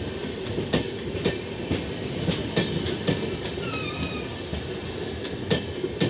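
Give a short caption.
Hemkunt Express passenger coaches rolling past on departure. The running gear gives a steady rumble, broken by irregular sharp clicks as the wheels cross rail joints.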